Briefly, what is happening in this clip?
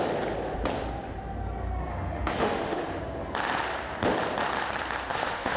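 A consumer firework cake firing shot after shot, each a sudden bang that fades away.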